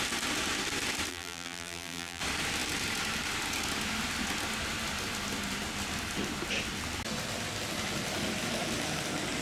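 TOMIX N-gauge C57 model steam locomotive and its coaches running on the layout track: a steady rattling hiss of small wheels over the rails, fading as the train goes into the tunnel. A brief sharp sound about six and a half seconds in.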